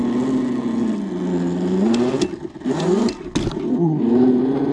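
Electric mini bike's 6000 W, 72 V motor whining under throttle. Its pitch sinks and then rises with the bike's speed, and it dips briefly twice about halfway through, with a few sharp clicks.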